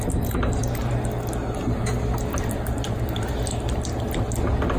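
A spatula stirring thick meat sauce in a skillet: wet squishing with small, irregular clicks as it scrapes the pan, over a steady low hum.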